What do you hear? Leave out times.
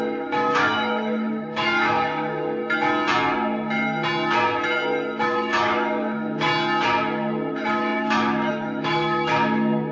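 Three swinging church bells pealing together, heard close up inside the bell chamber.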